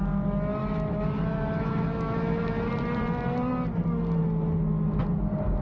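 Race car engine heard from inside the cockpit, its pitch climbing steadily for about four seconds, then dropping suddenly and running on at a lower, steadier pitch.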